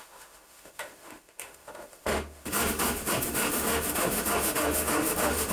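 A hand saw cutting through the ceiling for the fan opening, starting about two seconds in. It goes with quick, even back-and-forth strokes, about four or five a second.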